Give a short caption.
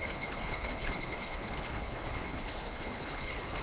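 A steady chorus of summer insects in the trees.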